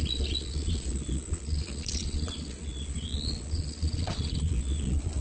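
Short high chirping bird calls, some rising, over a steady high-pitched insect drone, with a low rumble underneath and a couple of faint clicks.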